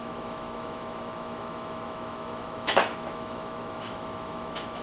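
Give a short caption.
Airsoft rifle shots and 0.2 g BBs striking a paper-and-box target, about eight sharp clicks at uneven intervals, some doubled, over the steady hum of an air conditioner.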